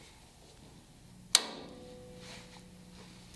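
One sharp metallic clank with a short ring, about a second in, from Vise-Grip locking pliers clamped on a stuck screw in an Early Ford Bronco's steel door as the screw is forced to turn.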